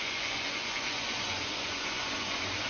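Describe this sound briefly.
Band sawmill running and sawing a log lengthwise into a board: a steady whirring hiss with a constant high whine, unbroken throughout.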